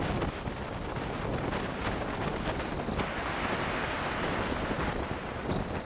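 Wind rushing over the camera microphone on a car cruising at a steady 42 mph, with the low running of a 2006 Porsche Cayman S's flat-six at about 3,000 rpm and the tyre noise underneath.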